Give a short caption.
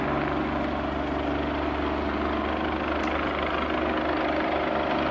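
A helicopter flying overhead, a loud steady rotor and engine drone.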